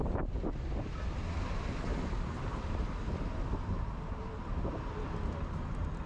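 Wind buffeting the camera microphone in a steady low rumble, over the background noise of a city street.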